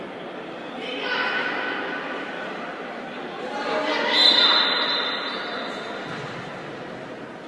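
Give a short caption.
Futsal game in an echoing sports hall.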